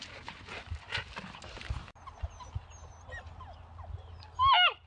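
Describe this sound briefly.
Puppies yipping.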